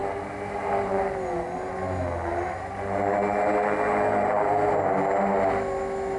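HK450 Pro flybarless electric RC helicopter in flight, its rotor and motor whine steady with a brief dip in pitch around two seconds in, then louder from about three seconds.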